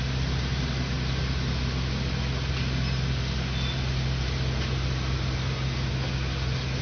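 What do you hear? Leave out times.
Diesel engine of an amphibious mini excavator running while it digs.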